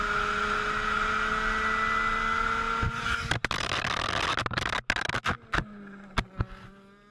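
Racing go-kart engine running at high, steady revs, then a run of sharp knocks and bangs from about three and a half seconds in as the kart crashes off the track. The engine note carries on more quietly and fades out near the end.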